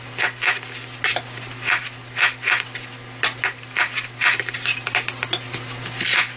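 Chef's knife chopping raw potato into small cubes on a cutting board: a string of sharp, short knocks as the blade strikes the board, about two a second at an uneven pace.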